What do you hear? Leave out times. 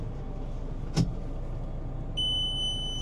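JCB backhoe loader's engine running from inside the cab while the electro-hydraulic controls lift the front shovel and reposition the machine.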